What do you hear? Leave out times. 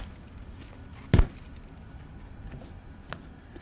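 Sharp clicks and snips of hands working craft material into a ring close to the microphone: three clear ones.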